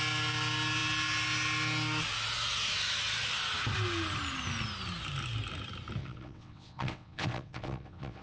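Handheld angle grinder running steadily against a laminate sheet, then switched off about two seconds in and winding down with a falling whine. A few sharp knocks follow near the end as the laminate sheet is handled.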